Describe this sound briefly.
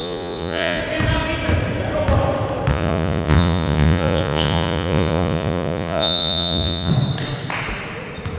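A basketball bouncing on a hardwood gym floor, with scattered thumps of play and players' voices in a large gym.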